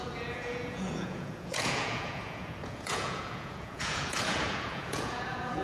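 Badminton rally: racket strings smacking the shuttlecock, about six sharp hits spaced roughly a second apart, each with a short echo from the large hall.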